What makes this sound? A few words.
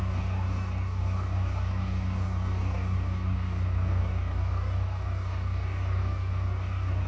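backhoe loader engine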